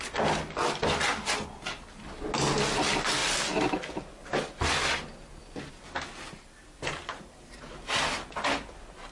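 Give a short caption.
A series of irregular knocks and clatters of hard objects being handled.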